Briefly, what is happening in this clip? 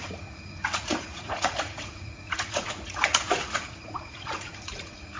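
A dog splashing at a swimming pool's water from the pool steps, in irregular bursts of splashing and sloshing.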